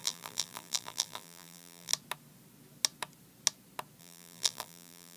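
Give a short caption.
Buttons on a handheld oscilloscope clicking as they are pressed to step through its time-base settings.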